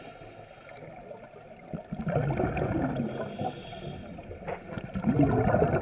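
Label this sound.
water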